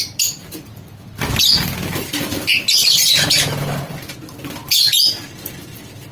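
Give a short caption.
A flock of lovebirds chattering.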